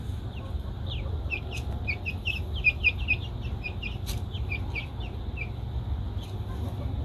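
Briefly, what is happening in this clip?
Young silkie chicks peeping: clusters of short, high cheeps as they forage.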